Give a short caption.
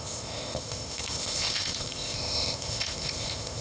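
Twin fuel pumps of a 1989 Mercedes 560SEC humming steadily, run with the fuel pump relay jumped, with a few light clicks and scrapes of a phone being handled close to the microphone.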